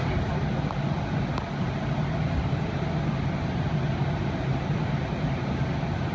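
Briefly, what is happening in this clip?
Steady low hum and roar of a glassblowing factory floor: furnaces and their blowers running.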